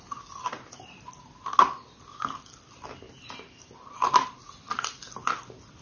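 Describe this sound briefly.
Close-up biting and chewing of a hard, dry, dark-grey chunk. Sharp crunches come irregularly, a few loud bites among many softer chews.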